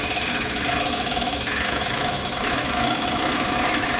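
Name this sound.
ratchet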